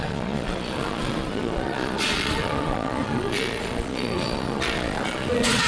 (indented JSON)
{
  "title": "hilden, bismarckpassage",
  "description": "klassische kleinstädtische einkaufspassage, schritte, stimmen, hintergrundsmusiken, mittgas\nsoundmap nrw:\nsocial ambiences/ listen to the people - in & outdoor nearfield recordings",
  "latitude": "51.17",
  "longitude": "6.94",
  "altitude": "56",
  "timezone": "GMT+1"
}